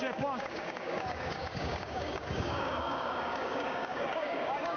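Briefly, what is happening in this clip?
Sports-hall ambience: indistinct voices echoing in a large hall, with thuds of fencers' feet on the piste.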